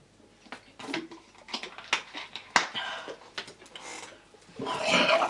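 Gulps and short plastic-bottle noises as people swig Sprite from 2-litre plastic bottles, then a loud, rasping throat sound near the end as one of them struggles to keep the banana and Sprite down.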